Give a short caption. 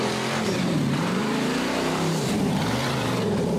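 Off-road buggy's engine revved hard at full throttle again and again.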